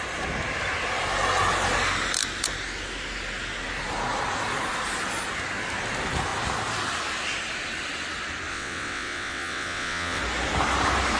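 Road traffic heard from a moving e-bike: a steady rush of wind and road noise, with passing cars swelling up twice, once about a second in and again near the end. Two sharp knocks come close together about two seconds in.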